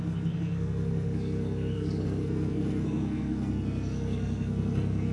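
A car engine idling steadily, a low even hum that holds without change. Faint bird chirps sound here and there above it.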